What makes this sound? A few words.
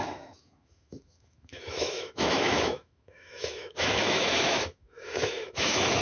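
hiss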